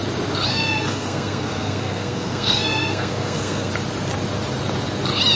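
Three short, high-pitched cat meows, a couple of seconds apart, over a steady low hum.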